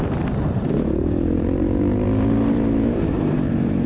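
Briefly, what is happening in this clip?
Motocross bike engine running hard without a break, its pitch climbing and dropping again and again as the throttle opens and closes and the gears change.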